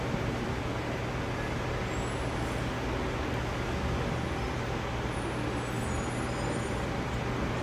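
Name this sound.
road traffic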